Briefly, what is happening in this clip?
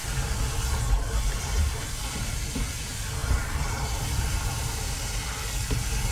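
Water from a garden hose running into a motorhome's waste water tank through its floor opening: a steady rush of water with a few light knocks.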